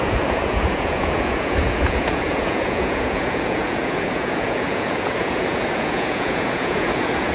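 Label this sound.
bird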